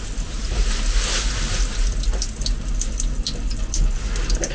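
Leftover water trickling and dripping from a leaking valve on a railway passenger car's water line after the supply has been shut off, the flow dying away. Separate drips stand out from about halfway.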